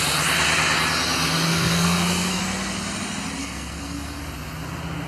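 Ford 6.0L Power Stroke V8 turbo diesel of an E350 van pulling away under power. The engine is loudest about two seconds in, then eases off as it moves away, with a thin high whine climbing steadily in pitch.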